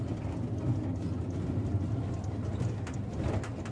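Steady low engine rumble with rattling, heard from inside an open-sided motor vehicle on the move.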